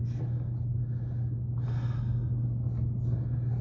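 A sewer inspection camera's push cable being pulled back out of the line, a rustling, scraping noise over a steady low electrical hum.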